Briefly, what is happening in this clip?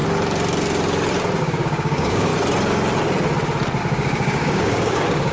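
Small petrol go-kart engines running at low revs, the kart's own engine loudest, its pitch rising and falling slightly as it creeps along.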